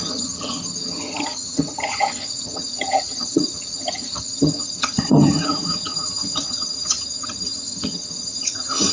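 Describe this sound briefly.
Eating by hand from a stainless-steel plate: a run of sharp clicks and taps as fingers pick up rice and the food is chewed.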